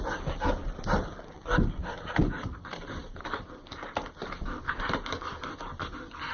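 A black Labrador gnawing a hard chew bone: irregular clicks and knocks of teeth on the bone, with the dog panting.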